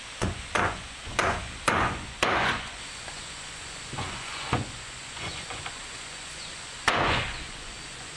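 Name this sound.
hammer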